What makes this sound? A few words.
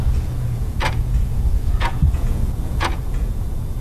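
clock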